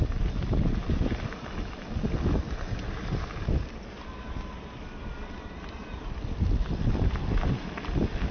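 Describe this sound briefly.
Cube Stereo full-suspension mountain bike riding down a gravel trail: tyres rumbling over the dirt and stones, with knocks and rattles from the bike over bumps and wind buffeting the microphone.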